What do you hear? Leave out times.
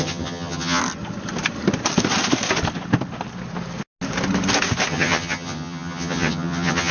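Irregular knocking, clattering and crunching from a freshly landed dolphinfish and the ice and cans in the boat's fish box, over a steady low hum.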